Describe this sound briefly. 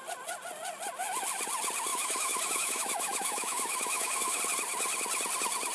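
RC 4x4 crawler truck's electric motor and gearbox whining in throttle bursts while it climbs a steep dirt slope. The pitch rises and falls with motor speed.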